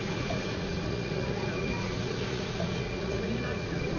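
Steady low hum with a faint thin high tone: background machine and room tone, with no distinct event.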